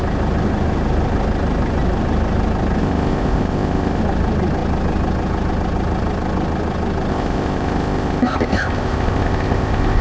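Vehicle engine idling steadily with a low rumble. Two short, sharp sounds stand out near the end.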